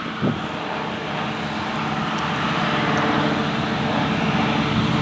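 Claas Lexion 600 TT combine harvester running steadily under load while cutting oilseed rape: a continuous engine drone mixed with the hum of the header and threshing machinery, growing slightly louder as it approaches.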